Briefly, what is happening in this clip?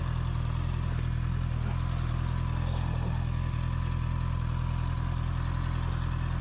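Honda CBR650R's inline-four engine idling steadily at an even pitch.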